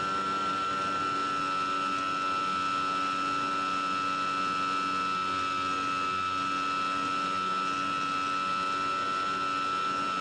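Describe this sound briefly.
E-flite Apprentice S 15e's electric motor and propeller whining steadily in flight, heard from a camera on board the plane.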